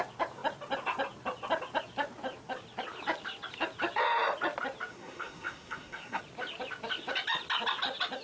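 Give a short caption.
Chickens clucking.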